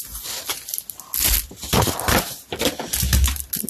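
Card-deck packaging being handled and cleared away, crinkling and tearing in several short bursts with small clicks.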